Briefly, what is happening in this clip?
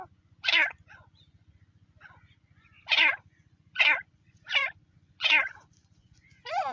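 Francolin (teetar) calling.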